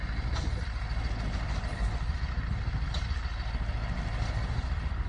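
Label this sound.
truck engine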